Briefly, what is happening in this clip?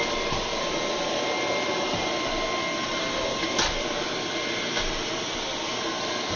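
Handheld vacuum cleaner running steadily with a high-pitched motor whine as its nozzle is worked over a sink, with a few brief sharp taps along the way.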